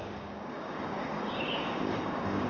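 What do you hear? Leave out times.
Birds chirping in short calls now and then.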